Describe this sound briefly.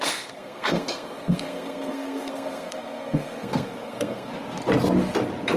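Irregular footsteps and knocks walking through the car of a parked 227 series electric train, over a steady hum from the train's onboard equipment.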